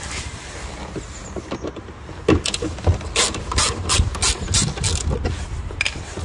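Hand screwdriver with a T25 Torx bit undoing a door card bolt. There is a sharp click about two seconds in, then a run of clicks at about three a second, and one more near the end.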